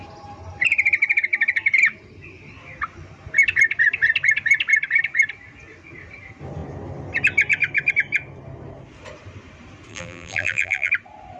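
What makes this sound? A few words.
bulbul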